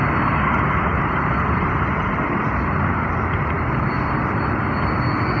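Steady outdoor background noise: an even rushing hiss and rumble with no distinct events.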